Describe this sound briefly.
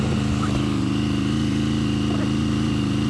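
Triumph Tiger 1200 Rally Pro's three-cylinder engine running under way, with wind rushing over the microphone.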